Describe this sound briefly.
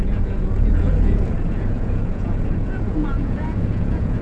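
Tour bus engine running as the bus drives along, heard from inside the cabin.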